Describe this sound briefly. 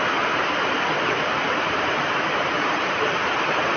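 Heavy rain falling steadily, a dense, even hiss of water on roofs and pavement.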